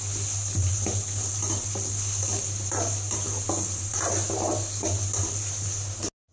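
Sliced onions and green chillies sizzling in hot oil in a metal pan, stirred with a spoon that scrapes and clinks against the pan. The sound cuts off suddenly near the end.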